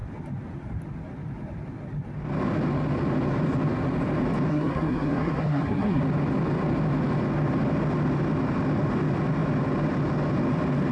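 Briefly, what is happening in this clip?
Steady in-cabin drone of a Boeing 737-800 in cruise, from its CFM56 jet engines and the air rushing past the fuselage, with a low hum.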